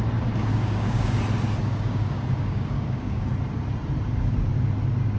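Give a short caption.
Steady engine and road noise inside a moving car, a low even drone.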